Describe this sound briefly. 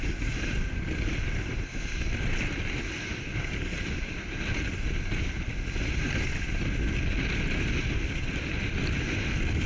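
Small powerboat running through rough chop: water rushing and spraying along the hull, with wind buffeting the microphone.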